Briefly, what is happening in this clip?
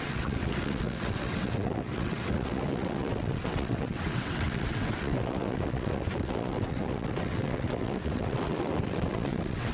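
Strong wind buffeting the microphone over the steady wash of sea water against a sailing catamaran's hulls.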